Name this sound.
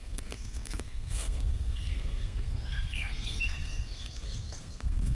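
handling noise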